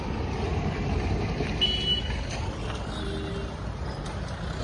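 Steady low rumble of road traffic, trucks among it, with a short high-pitched beep about two seconds in.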